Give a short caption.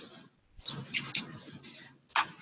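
A few faint, scattered clicks of computer keys and mouse buttons.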